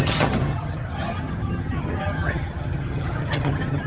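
Dirt-track modified race car engine idling with a steady, deep rumble, with voices over it.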